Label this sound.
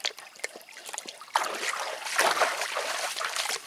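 dogs splashing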